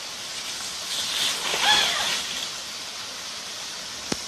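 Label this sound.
stream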